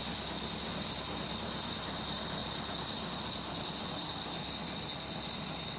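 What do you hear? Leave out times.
Tractor engine running steadily, driving a grinder-mixer's unloading auger, with a steady hiss of seed pouring from the auger spout into a grain drill's seed box.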